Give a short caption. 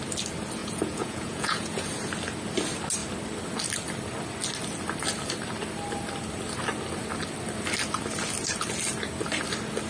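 Close-miked chewing and mouth sounds of a person eating rice and vegetable curries by hand: faint, scattered smacks and clicks with the odd light crunch.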